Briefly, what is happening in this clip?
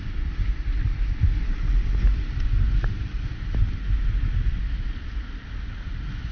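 Whitewater rapids rushing and splashing around a kayak.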